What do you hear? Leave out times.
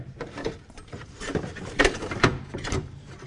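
Scattered clicks and knocks of hands working at a car's radiator and its hose.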